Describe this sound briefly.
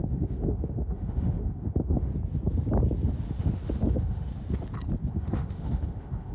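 Wind buffeting the microphone with an uneven low rumble, over scattered footsteps and small crunches on gravel and dirt and a few light clicks. No gunshot is heard.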